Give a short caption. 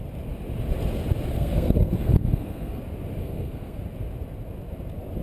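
Wind buffeting the camera microphone of a paraglider in flight: a low, gusty rumble that swells and fades, with a few brief clicks.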